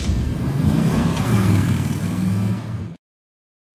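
A motorcycle engine revving, cut off abruptly just after three seconds.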